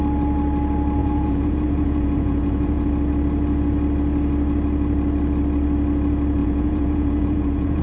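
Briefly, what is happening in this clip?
A 2005 New Flyer D40LF city bus's Cummins ISL 8.9-litre turbocharged inline-six diesel runs steadily, with a strong steady tone over the engine noise.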